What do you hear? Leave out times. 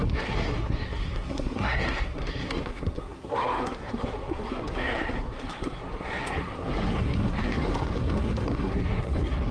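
Wind buffeting the microphone over the tyre rumble of a Decathlon Stilus electric mountain bike descending a dirt forest trail, with frequent short knocks and rattles from the bike over bumps.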